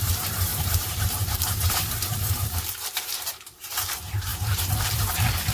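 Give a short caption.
Japanese mountain yam (yama-no-imo) being grated against the ridged inside of a suribachi mortar: a continuous rasping scrub of quick strokes.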